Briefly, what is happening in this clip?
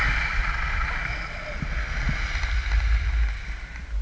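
Skis hissing and scraping over spring snow during a downhill run.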